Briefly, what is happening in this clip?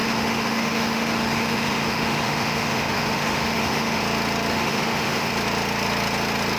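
Portable bandsaw mill running steadily as its blade saws lengthwise through a hardwood log.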